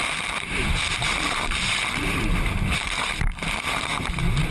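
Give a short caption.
Racing jet ski engine running hard, its pitch rising and falling as the throttle works over the chop, under a heavy rush of wind and spray on a helmet-mounted microphone. The sound dips out briefly several times.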